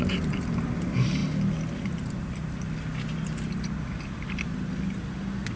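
A person chewing a mouthful of soft, mushy burger with the mouth closed: faint wet mouth sounds over a steady low hum.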